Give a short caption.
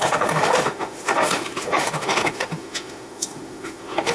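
Screwdriver fastening a PC motherboard into its case: quiet, irregular small clicks, ticks and light metal taps in scattered clusters.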